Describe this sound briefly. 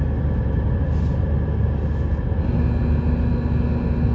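Car wash tunnel equipment heard muffled from inside the car.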